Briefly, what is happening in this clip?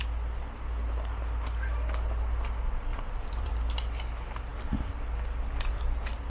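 Eating sounds: a fork clicking and scraping on a plate, and chewing, heard as scattered small clicks over a steady low hum.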